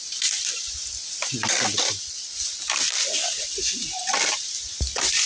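Irregular rustling and crackling of leaves and twigs as a long bamboo pole is pushed and jiggled up among tree branches, with a few sharp knocks near the end.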